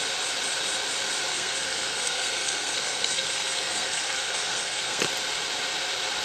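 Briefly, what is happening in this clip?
Steady background hiss.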